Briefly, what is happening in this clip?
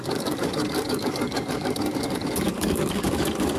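A Volvo Penta inboard engine runs with a low rumble.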